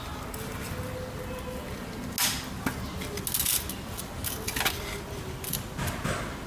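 Screwdriver working at the flange of a steel engine oil pan to break it free from its sealant: sharp metallic clicks and knocks, the loudest about two seconds in, then a quick cluster of smaller clicks and a few scattered taps.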